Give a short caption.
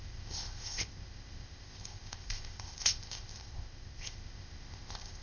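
Thick yellow sequin (spangle) slime being pried out of a small glass jar with a metal spoon: quiet, scattered crackling and tearing as the slime pulls apart, with a few sharp clicks.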